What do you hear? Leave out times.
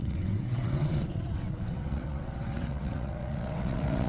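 Race car engine, a dirt modified's engine in an ice racing car, running laps.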